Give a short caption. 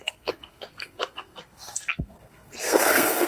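Close-miked crunching and chewing of napa cabbage kimchi, many short crisp crunches.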